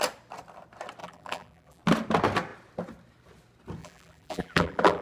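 Hollow plastic knocks and clatter as plastic toy dart blasters and a plastic ammo case are handled and set down on a table: a string of separate clacks, the loudest about two seconds in and again near the end.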